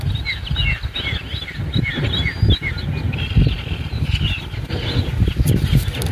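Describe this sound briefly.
Small songbirds chirping.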